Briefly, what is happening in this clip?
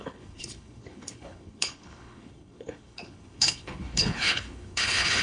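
Someone eating noodles with chopsticks: light clicks of the chopsticks against a ceramic bowl.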